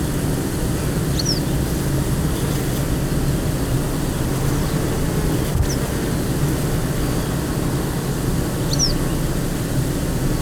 bee hives ... dpa 4060s clipped to bag to Zoom H5 ... details as above ... as was leaving a sprayer arrived and doused the beans with whatever dressing it was spraying ... no idea what effect would have on the bees or hives ..?
Yorkshire and the Humber, England, United Kingdom